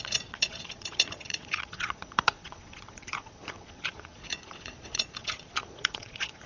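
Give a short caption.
Puppy crunching and chewing dry kibble from a plate, close to the microphone: irregular sharp crunches and clicks, coming in bursts with short pauses between mouthfuls.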